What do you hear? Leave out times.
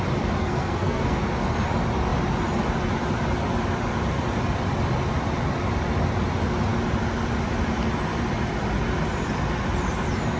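Steady rumble of vehicles running.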